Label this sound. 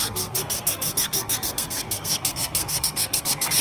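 marker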